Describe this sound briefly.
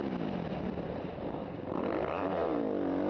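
Motocross dirt bike engine ridden hard, revving up and falling back again and again as the throttle is opened and closed through the gears, heard from a helmet-mounted camera.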